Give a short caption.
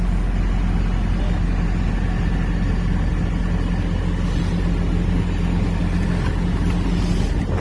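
Steady low rumble of a running 2023 Toyota Camry Hybrid heard from inside the cabin.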